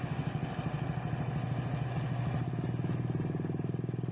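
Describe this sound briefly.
Rice combine harvester's engine and threshing machinery running steadily as it cuts and threshes the paddy crop: a continuous loud drone with a strong low hum.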